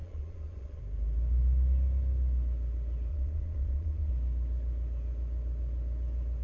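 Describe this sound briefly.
Honda K20 four-cylinder engine, swapped into a Mazda Miata, idling just after starting, heard from inside the car.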